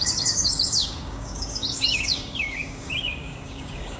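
Songbirds singing: a rapid run of high, thin notes in the first second, then another high phrase about two seconds in that drops in pitch at its end, with fainter calls between.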